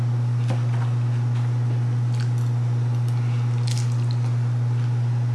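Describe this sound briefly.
A steady low hum runs throughout, with a few faint clicks and crunches of someone eating a salad.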